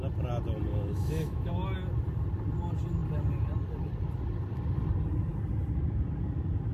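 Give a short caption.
Steady low road rumble of a car driving at highway speed, heard from inside the cabin: tyre and engine noise.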